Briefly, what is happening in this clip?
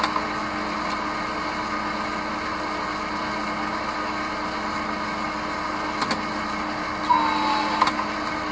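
Ampulmatic-10 ampule filling and sealing machine running with a steady hum.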